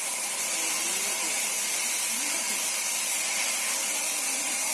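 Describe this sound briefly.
Band saw mill running, its narrow blade ripping lengthwise through a thick log slab: a loud, steady, high hiss that never lets up.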